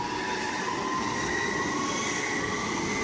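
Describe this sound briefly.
RET RSG3 two-car RandstadRail metro train running past at close range, with steel wheels rumbling on the rails. Its traction motors whine in several tones that climb steadily in pitch as it picks up speed.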